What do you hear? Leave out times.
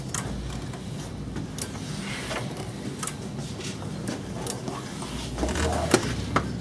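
Hands working through wiring harnesses and hoses in a car's engine bay.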